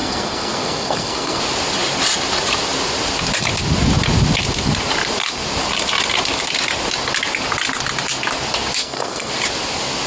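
Scattered small clicks and scrapes of metal air-hose coupling parts being handled and fitted together by hand, with a brief low rumble about three and a half seconds in.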